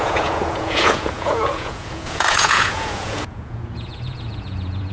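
A loud, sharp crack about two and a half seconds in, with a noisy tail that cuts off abruptly a second later. Faint, rapid, high chirping follows near the end.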